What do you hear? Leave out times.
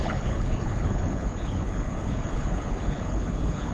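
Wind noise on the microphone over moving water.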